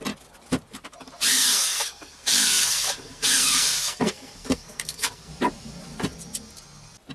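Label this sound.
cordless drill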